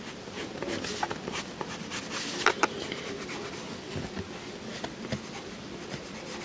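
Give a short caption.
Prismacolor coloured pencil scratching faintly on paper in short repeated shading strokes, layering dark brown into drawn hair.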